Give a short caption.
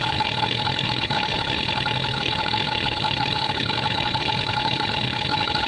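Conner CFS425A 425 MB IDE hard drive seeking rapidly under a benchmark: a dense, loud buzz of head-actuator seeks over the spindle's steady whine.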